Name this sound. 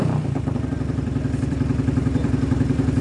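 motorcycle engine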